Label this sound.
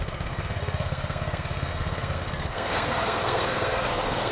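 reaper engine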